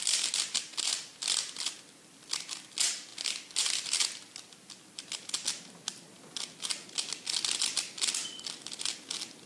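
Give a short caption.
55 mm Zhanchi 3x3 speed cube being turned rapidly by hand, a fast clicking and clacking of the layers. The turns come in bursts separated by short pauses.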